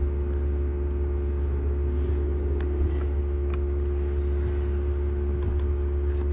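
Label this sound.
hum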